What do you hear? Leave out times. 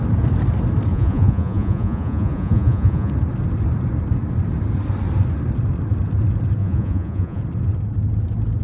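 Steady low rumble of a moving vehicle.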